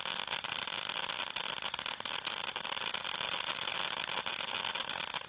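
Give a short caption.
180° fireworks fountain (P3112) spraying sparks with a loud hiss and crackling.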